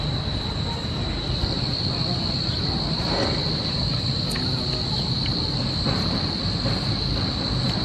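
Insects chirring in a steady, high-pitched drone, over a low outdoor background rumble.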